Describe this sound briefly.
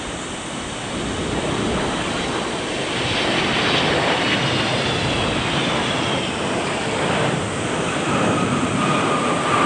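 Boeing 777-300 jet airliner's engines as it lands.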